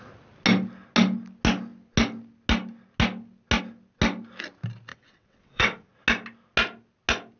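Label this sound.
hammer and chisel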